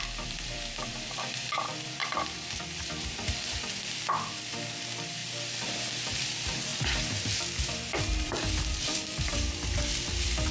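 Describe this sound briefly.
Chopped onion sizzling in hot oil in a nonstick frying pan while a wooden spatula stirs it, with scattered taps and scrapes against the pan.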